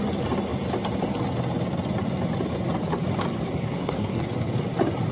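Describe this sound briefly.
Engine of a small rail vehicle running steadily as it carries the rider along the track, its pitch wavering a little.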